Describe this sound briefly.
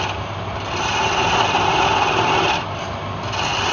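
Flat scraping tool cutting a wooden blank spinning on a wood lathe.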